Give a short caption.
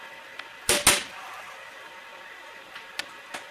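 Screwdriver and hand tools working the screws of a 1948 Chevrolet Delco-Remy starter's switch during disassembly.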